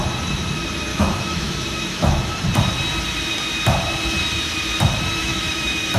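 Large roller-ski treadmill running with a steady motor whine of several high tones. Roller-skiing strides knock on the belt about once a second.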